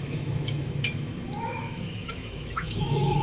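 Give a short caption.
Milk being ladled with a steel ladle and poured into a cup and a steel pot, dripping and splashing, with scattered light clinks of the ladle against the cup and pot rims.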